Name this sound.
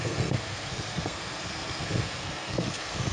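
wind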